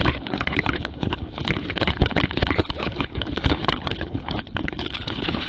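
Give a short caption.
A close-range struggle between a Jämthund hunting dog and attacking wolves, heard through a GoPro mounted on the dog: dense rustling, knocking and fur rubbing across the camera housing.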